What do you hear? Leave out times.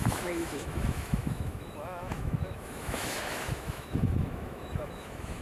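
Erupting lava fountain at the Fagradalsfjall volcano: irregular low rumbling surges and thumps.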